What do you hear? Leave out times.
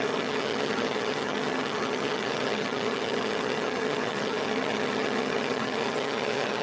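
A light propeller airplane's engine and propeller drone steadily, heard inside the cabin. It is a constant hum with a couple of steady tones over a rushing noise.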